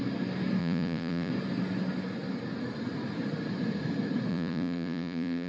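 Steady ambient drone: a low, even rumble with a hiss and a few faint held tones over it, without beat or sudden events.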